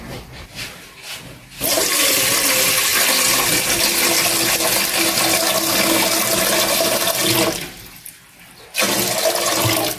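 Water poured from a container into a metal cooking pot, splashing steadily for about six seconds starting one and a half seconds in, then a short second pour near the end.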